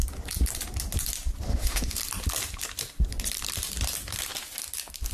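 Plastic film crinkling and crackling in irregular bursts as it is pulled off a tightly compressed, shrink-wrapped towel, with a few dull handling knocks.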